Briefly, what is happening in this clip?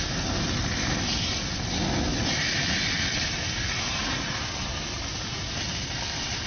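A whole snake frying in a pan over a wood fire: a steady sizzling hiss.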